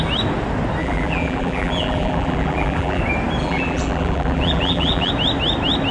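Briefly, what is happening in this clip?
Eurasian nuthatch singing.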